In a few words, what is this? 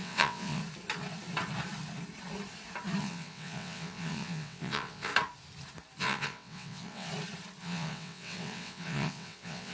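ladle stirring pot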